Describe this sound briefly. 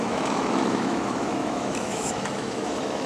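Propeller engine of an AT-6 warbird, a single-engine radial, running steadily as the plane flies past overhead.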